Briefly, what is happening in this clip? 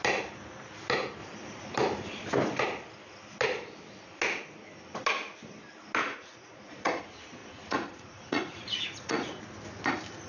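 A heavy butcher's blade chopping beef on a wooden chopping block. A few light knocks.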